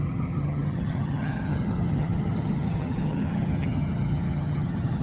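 Engine of a passing lake ferry running with a steady, low drone.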